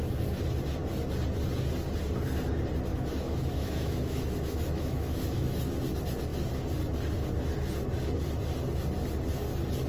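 A towel rubbed briskly over short, freshly washed wet hair to dry it: a continuous rubbing with no pauses.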